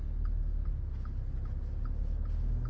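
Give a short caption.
Small car driving at low speed, heard from inside the cabin: a steady low rumble of engine and tyres on the road.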